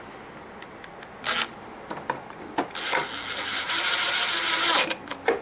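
DeWalt 20V cordless impact driver running for about two seconds, about halfway through, as it drives a screw into a printer's sheet-metal side panel. Clicks and taps of the screw and tool being handled come before and after.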